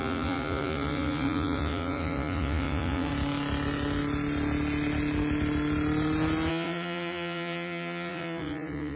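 Portable fire pump engine running at full throttle, pushing water through the attack hoses. It holds a steady high pitch, rises slightly, then winds down and gets quieter near the end.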